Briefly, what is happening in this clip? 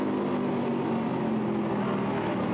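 Several vintage racing motorcycle engines running hard together on a dirt flat-track oval, their pitch rising and falling as the riders go through the turns.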